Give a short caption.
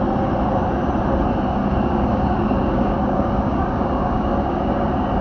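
Dubai Metro train running between stations, heard from inside the carriage: a steady rumble of wheels on the rails with a faint whine.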